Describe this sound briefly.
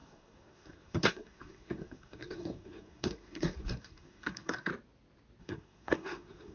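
Small parts being pressed out of a thin laser-cut wooden sheet: scattered sharp clicks and snaps as the tabs give way.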